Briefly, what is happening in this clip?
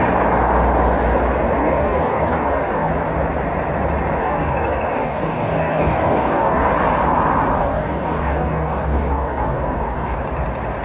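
Steady low engine rumble of road traffic, a continuous hum that swells and eases slowly as vehicles pass.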